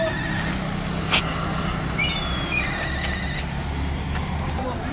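Outdoor road ambience: a steady low rumble with a few short high chirps and faint distant voices near the end.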